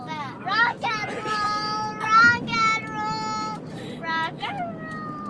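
A young girl singing in a high voice: short phrases, then long held notes in the middle. The low hum of a car's road noise runs underneath.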